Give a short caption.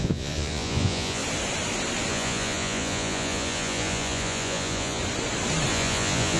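Typhoon-force wind gusting hard with heavy rain, buffeting the microphone in loud surges.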